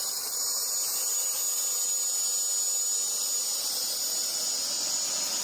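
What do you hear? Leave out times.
Homemade propane-fuelled gas turbine built around a large truck turbocharger, running steadily: a high turbine whine over a loud rushing hiss.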